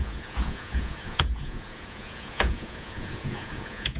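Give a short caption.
Computer mouse clicking a handful of times, some clicks in quick pairs, over irregular low thumps.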